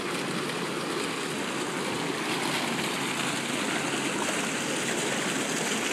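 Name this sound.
fountain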